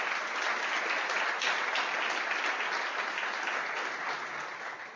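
Audience applauding, a dense run of clapping that tails off near the end.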